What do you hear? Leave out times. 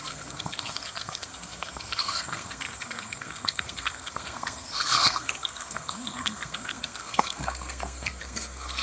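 Dog eating soup from a bowl, lapping up broth and chewing.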